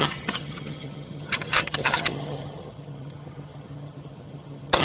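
Two shots from a .30 calibre FX Impact MKII PCP air rifle, about five seconds apart. Each is a single sharp crack with a short ring after it. Between them comes a quick cluster of sharp mechanical clicks as the side lever is cycled for the next shot.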